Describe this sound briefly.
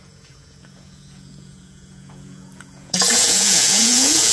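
Chopped onion tipped into hot oil in a metal pot.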